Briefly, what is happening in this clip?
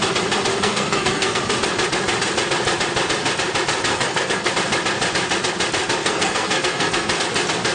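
Steam traction engine running in place.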